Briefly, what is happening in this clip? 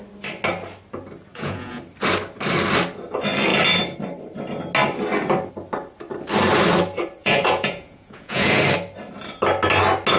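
MIG welder at work on steel: a few short bursts.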